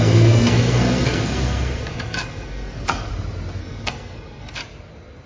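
Starter motor cranking the Vectra's engine with its spark plugs out, labouring on a weak battery and a worn starter, fading away about one and a half seconds in; then a few sharp clicks.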